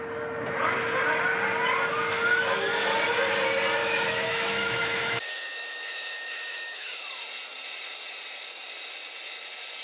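Bandsaw switched on, its motor and wheels spinning up with a rising whine, then running steadily, with a whine that falls once about six and a half seconds in.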